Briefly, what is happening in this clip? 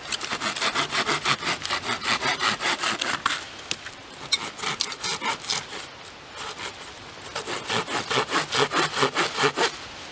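Saw blade of a Schrade SCAXE9 axe-and-saw combo cutting through a small log with quick back-and-forth strokes.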